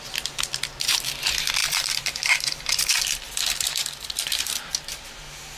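A baseball card pack wrapper being torn open and crinkled by hand: irregular, crackly rustling that dies away about four and a half seconds in.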